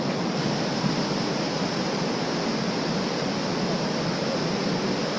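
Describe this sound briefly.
Steady rush of a mountain river's whitewater rapids running over boulders.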